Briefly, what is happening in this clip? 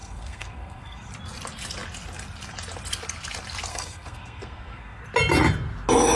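Stock poured into an enamelled cast-iron Dutch oven, a faint liquid pour and trickle.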